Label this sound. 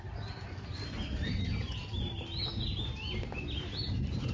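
rooster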